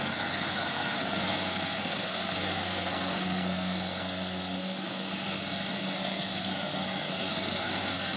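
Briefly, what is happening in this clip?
Kubota DC105X rice combine harvester running steadily as it cuts and threshes rice, its diesel engine and threshing machinery making a continuous drone with a low hum.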